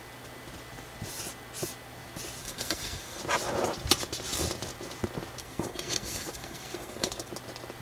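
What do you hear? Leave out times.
Sheet of thick coloured drawing paper being folded by hand.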